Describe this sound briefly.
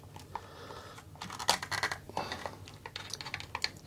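Metal prying tool clicking and scraping in the glued seam of a plastic power-supply case as the case is levered apart. Irregular sharp clicks.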